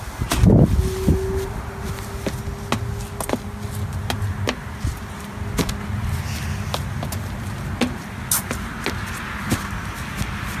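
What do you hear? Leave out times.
Road traffic: car engines running and passing.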